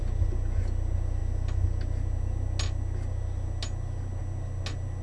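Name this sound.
lathe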